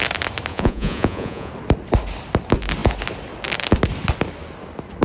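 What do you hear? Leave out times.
F'N Mint firework firing a rapid barrage of sharp pops and crackling bursts overhead.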